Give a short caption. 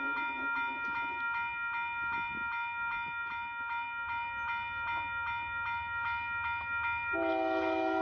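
Railroad crossing bell ringing steadily as a Union Pacific freight locomotive approaches and sounds its air horn for the crossing: two long blasts, a short one and a long one, the standard grade-crossing signal.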